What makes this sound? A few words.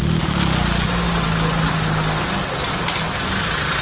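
car engine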